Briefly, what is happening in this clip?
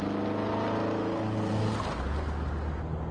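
A car engine accelerating.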